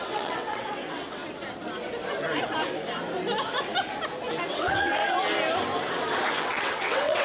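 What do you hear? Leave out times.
Crowd chatter in a large hall.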